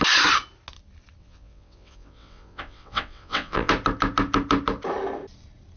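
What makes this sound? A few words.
frying, knife chopping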